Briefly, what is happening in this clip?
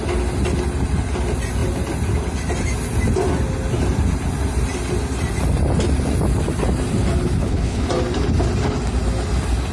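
Komatsu PC200 hydraulic excavator's diesel engine running steadily under load while it digs soil, with scattered short knocks throughout.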